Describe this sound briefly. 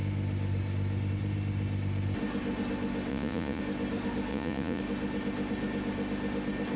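Litchfield LM900 Nissan GT-R's twin-turbo 3.8-litre V6 idling steadily through its quad exhausts.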